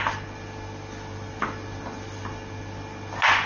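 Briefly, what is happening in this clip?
A knife chopping through a block of tempeh and knocking on a wooden cutting board.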